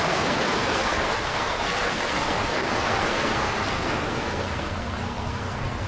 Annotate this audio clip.
Soundscapes > Nature
250814 081232 PH Tingloy island coast atmosphere
Tingloy island coast atmosphere. (take 2) I made this recording in the morning, on the western coast of Tingloy, a small island in Batangas Province, in the Philippines. One can hear gentle waves and wavelets lapping the rocky coast, while fishermen are using small motorboats (outrigger canoes called Bangka) in the distance. At about #4:41, one of these Bangka will pass nearby, while a motorbike passes by gently on the small road in my back. In the background, some cicadas and birds can be heard, as well as some distant voices. Recorded in August 2025 with a Zoom H5studio (built-in XY microphones). Fade in/out applied in Audacity.
ambience, atmosphere, Bangka, birds, boat, boats, cicadas, field-recording, fishermen, fishing, island, morning, motor, motorboat, motorboats, ocean, Philippines, sea, seaside, shore, soundscape, Tingloy, water, wavelets, waves